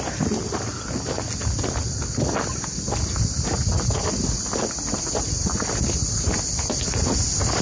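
Footsteps on a gravel and dirt path, an irregular run of scuffs and steps from people walking, over a steady faint hiss.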